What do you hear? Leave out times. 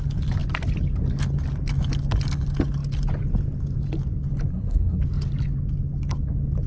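Scattered clicks, knocks and rattles from a big freshwater drum being handled and unhooked in a landing net on a bass boat's deck, a few sharper knocks among them, over a steady low rumble.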